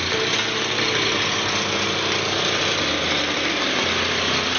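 Small engine of a Mitsubishi MMR65 mini hand tractor (3.5 PS walk-behind tiller with rotavator) running steadily.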